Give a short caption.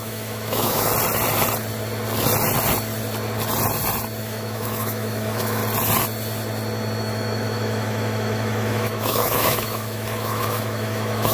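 Vacuum cleaner running steadily through a hose nozzle, sucking up dry yellow flakes and clumps of dust and hair from carpet.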